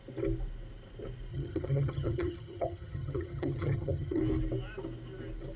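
Boat engine idling with a steady low hum, with several sharp knocks and clunks over it.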